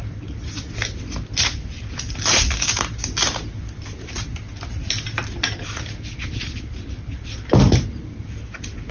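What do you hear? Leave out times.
Handling noise from collapsible aluminium trekking poles: sharp clicks and knocks as the folding sections are snapped together and the locks worked.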